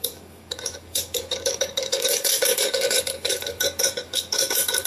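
Steel hex nut being spun by hand down a threaded eye bolt onto a washer seated on a terracotta pot, a fast irregular run of small metallic clicks and rattles that starts about a second in.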